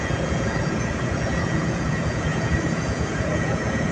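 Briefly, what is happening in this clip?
Steady engine and road noise inside a moving bus.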